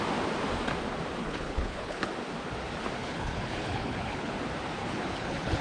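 Sea surf washing against a rocky shore, a steady rushing noise, with wind buffeting the microphone and a few faint clicks.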